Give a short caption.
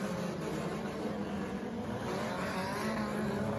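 Engines of a pack of stock cars racing on a dirt track: many engines at once, their pitch rising and falling as the cars accelerate and lift off.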